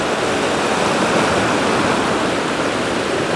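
Ocean surf washing and breaking over the rocks below, a steady rushing that swells a little around the middle.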